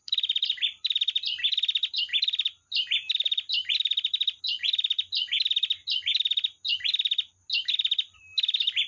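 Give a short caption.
Female prenjak (prinia) giving its long 'tir' call.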